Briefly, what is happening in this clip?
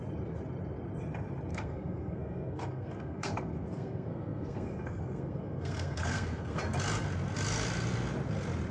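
Scattered metallic clicks and clanks of a ratchet wrench working a nut at the steering knuckle during a tie rod end replacement, over a steady low rumble of vehicles.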